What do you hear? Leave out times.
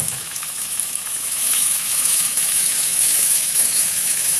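Marinated chicken gizzards and livers sizzling in hot oil in a non-stick wok as they are stirred with a spatula.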